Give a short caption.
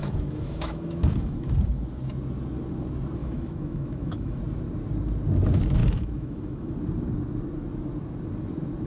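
Car engine and tyre noise heard inside the cabin while driving at low speed.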